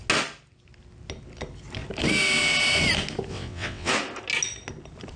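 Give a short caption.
Power drill with a T30 five-lobe Torx bit spinning out the already-loosened bolts of an AVCS cam pulley.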